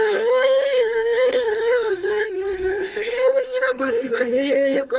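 A woman wailing in grief, long wavering high-pitched cries that run on with hardly a break.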